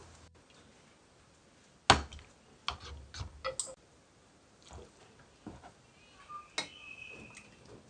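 Kitchenware handling: a sharp knock about one and a half seconds in, then a run of lighter clicks and taps as bowls and utensils are handled while noodle bowls are filled with broth.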